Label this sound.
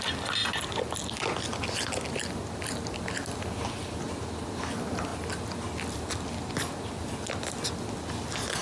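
dog eating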